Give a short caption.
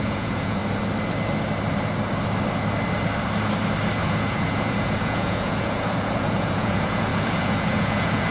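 Combine harvester running at working speed while cutting cereal, with a tractor pulling a grain trailer alongside: a steady machine drone with a thin high whine over it, slowly growing louder as the machines come closer.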